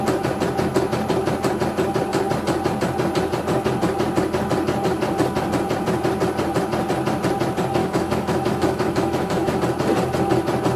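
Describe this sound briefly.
CNY E900 computerized embroidery machine stitching out a design: the needle runs in a rapid, even stitching rhythm over a steady machine hum as the embroidery unit shifts the hoop.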